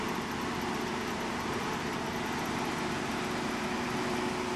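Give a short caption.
Hercules diesel engine of a 125 kW Magnetek generator set, just started.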